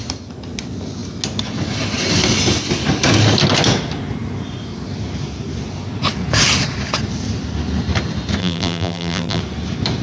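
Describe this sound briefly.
Plastic clicks and knocks from parts of a Canon iR2202 copier being handled.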